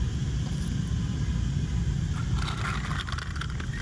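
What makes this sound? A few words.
toy truck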